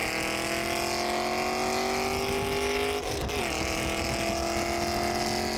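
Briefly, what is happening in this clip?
BMW 335i's turbocharged straight-six pulling hard under full throttle, heard inside the cabin.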